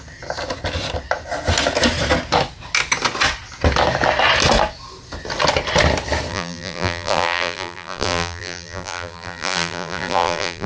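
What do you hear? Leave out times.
Irregular clicks, taps and knocks of a large plastic Lightning McQueen toy car being handled and turned over on a wooden tabletop, with a few louder knocks scattered through.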